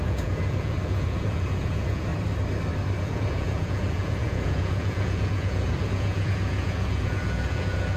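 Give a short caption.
Wright R-1820 Cyclone nine-cylinder radial engines of a Boeing B-17G Flying Fortress running on the ground, a loud, steady, deep drone.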